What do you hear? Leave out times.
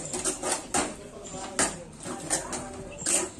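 Steel ladle stirring thick masala gravy in a metal kadai: irregular scrapes and clinks of the ladle against the pan.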